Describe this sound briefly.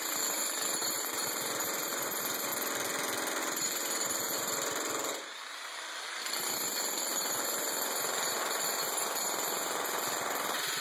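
Corded electric demolition hammer chiselling into a tiled concrete floor.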